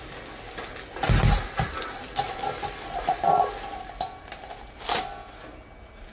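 Plastic wrap rustling and crinkling as it is peeled off a stainless steel bowl of dough, with a dull knock about a second in and a few light clicks and scrapes from hands on the bowl and dough.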